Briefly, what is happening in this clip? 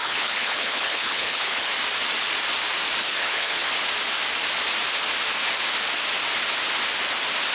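Small waterfall cascading down a rock face: a steady, even rush of falling water.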